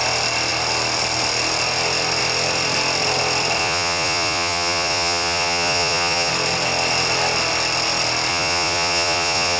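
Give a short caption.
Small two-stroke gas engine, fitted with a 50 cc chainsaw carburettor and muffler, running at a steady speed and turning an 18x12 model-airplane propeller. The builder says both the carburettor and the propeller are too big for this engine.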